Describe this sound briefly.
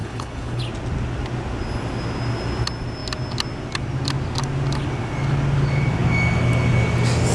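Car engine idling with street traffic noise.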